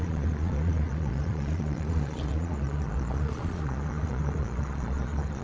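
Steady low background rumble by a city road, with no distinct event standing out.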